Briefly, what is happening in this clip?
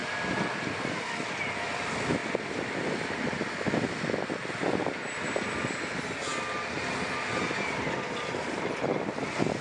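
Heavy earthmoving machinery at work: diesel engines running steadily with frequent clanks and rattles, and short high beeps now and then.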